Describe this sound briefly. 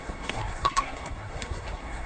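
Voices chatter at a distance while light clicks and taps sound irregularly throughout, over a steady low rumble.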